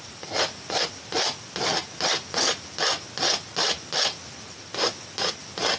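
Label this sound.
palette knife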